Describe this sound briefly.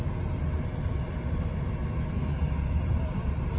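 Steady road and engine rumble inside the cabin of a moving car, a deep, even drone without breaks.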